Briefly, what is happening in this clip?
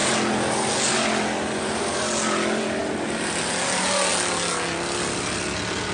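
Several IMCA Hobby Stock race cars' V8 engines running hard around a dirt oval, blending together, the sound swelling several times as cars go by.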